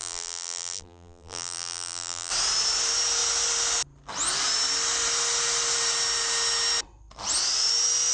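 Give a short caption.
Cordless drill running in a series of trigger bursts while drilling mounting holes in a motorcycle's rear rack.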